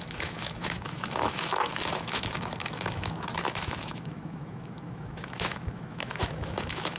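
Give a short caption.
Plastic packaging crinkling and rustling as small plastic bags and bubble wrap are handled.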